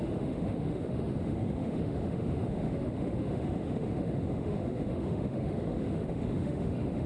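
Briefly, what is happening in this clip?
Motorcycle cruising at steady highway speed, heard from a bike-mounted camera: wind rushing over the mount mixed with the engine, a loud, even rumble that does not change.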